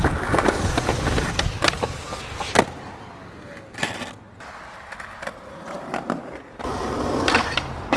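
Skateboard wheels rolling over a concrete sidewalk, with clicks and knocks from the board and one loud sharp knock about three seconds in. It goes quieter for a few seconds, then the rolling starts again near the end.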